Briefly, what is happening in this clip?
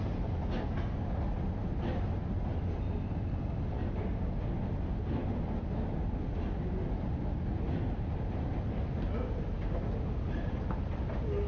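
Moving escalator running with a steady low mechanical rumble.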